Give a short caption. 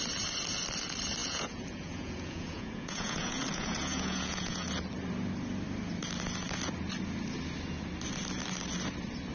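Stick (arc) welding: the arc crackles and sizzles in five separate bursts.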